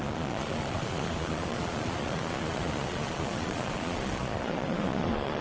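Fast whitewater creek rapids rushing: a loud, steady wash of water noise.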